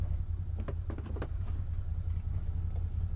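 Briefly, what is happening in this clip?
Can-Am Defender Max HD10 side-by-side's V-twin engine running steadily as it drives, heard from inside the cab.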